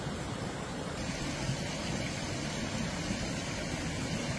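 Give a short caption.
A stream running steadily, an even rushing of water.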